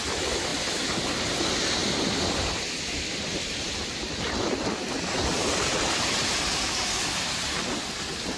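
Ocean surf breaking and washing up the sand, with wind buffeting the microphone, a steady rushing roar that swells a little midway.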